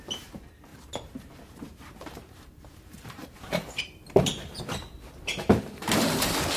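Scattered footsteps and handling knocks as a heavy cardboard box of bricks is carried out of the room, with one sharp knock about four seconds in and a rush of noise lasting about a second near the end.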